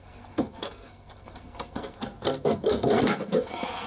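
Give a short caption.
The magnetic rotor of an LG direct-drive washing machine motor being worked loose and pulled off its shaft by hand: faint scattered clicks.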